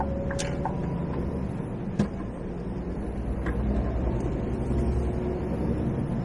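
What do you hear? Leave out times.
A lorry's engine running steadily with road noise, heard from the cab, its tones shifting slowly with engine speed.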